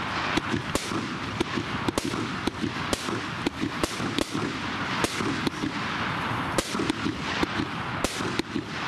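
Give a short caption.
Fireworks display firing without a pause.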